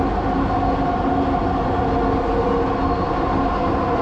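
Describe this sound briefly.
Kelana Jaya line LRT train running between stations, heard from inside the car: a steady rumble with several held whining tones that drift slowly in pitch as the speed changes.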